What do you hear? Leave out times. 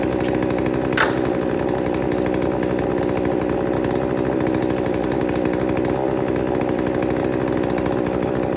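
Two-stroke chainsaw idling steadily.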